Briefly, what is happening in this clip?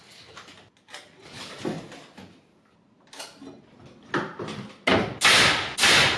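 A pneumatic nail gun firing nails into a wooden stud.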